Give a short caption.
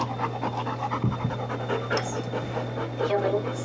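Panting breaths, repeated quickly.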